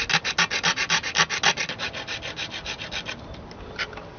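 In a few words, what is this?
hacksaw blade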